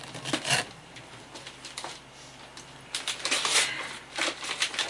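Gift wrapping paper being torn and crumpled as a present is unwrapped, in two spells of crackling: one in the first second and a longer one from about three seconds in.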